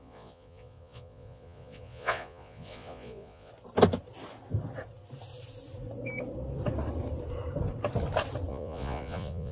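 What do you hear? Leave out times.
Inside a police patrol car.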